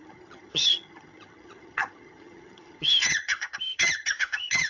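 Caged grey francolin (dakhni teetar) calling loudly. A single whistled call comes about a second in, then from about three seconds a quick run of repeated calls, several a second, each note sliding down in pitch.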